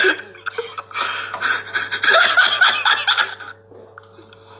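People laughing in short, choppy bursts that stop about three-quarters of the way through.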